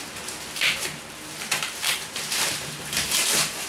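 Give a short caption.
Scissors snipping and plastic wrap and packing tape crinkling and tearing as a shrink-wrapped cardboard shipping box is cut open, in irregular rustling bursts with sharp clicks.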